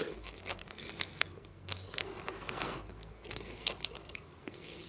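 A person biting and chewing at a wrapped chocolate bar held in the mouth without hands, teeth working on the bar and its plastic wrapper: irregular crunches and crackles.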